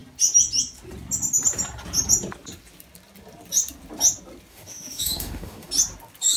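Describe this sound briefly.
A flock of Gouldian finches at a seed tray: many short, high chirps and calls, with young birds begging, over wing flaps as birds fly down and land, and soft rustling in the seed.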